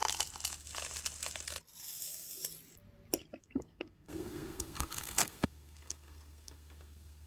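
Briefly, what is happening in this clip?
Close-miked ASMR eating: a string of short clips of biting and chewing.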